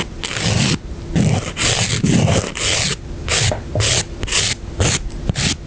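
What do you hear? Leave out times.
Nail file scraping across fingernails in quick, repeated short strokes.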